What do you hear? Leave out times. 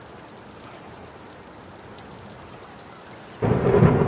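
Steady rain.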